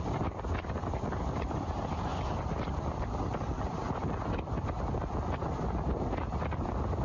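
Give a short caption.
Steady wind buffeting the microphone of a vehicle driving at speed, with low vehicle rumble underneath.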